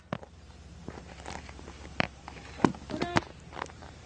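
Close handling noise from the phone camera being set down and adjusted on the ground: a handful of separate sharp knocks and taps right at the microphone.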